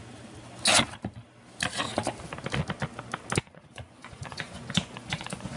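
Cardboard box being handled and turned: an irregular run of clicks, taps and scrapes, with louder scrapes about a second in and again just past the middle.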